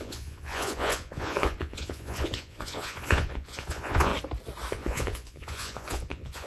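Irregular short rasps and rustles of a cat at play, its paws and a wand toy scraping across a tatami mat, mixed with clothing rustling close by.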